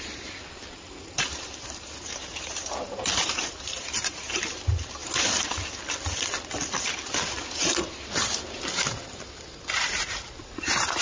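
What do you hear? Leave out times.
Leaves and branches of a lemon tree rustling and snapping as lemons are picked.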